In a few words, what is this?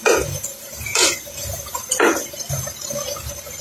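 spatula on pan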